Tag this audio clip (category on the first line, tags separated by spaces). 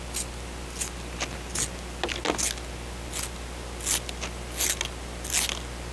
Sound effects > Objects / House appliances
office pencil writing